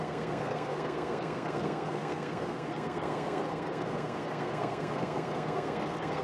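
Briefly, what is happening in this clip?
Heavy demolition excavators, chiefly a Liebherr R 950 Demolition long-front, working steadily: a continuous din of diesel engines under load and hydraulics, with a few faint crackles.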